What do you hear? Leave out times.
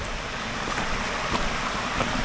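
Steady rushing of falling water from a waterfall and mountain stream.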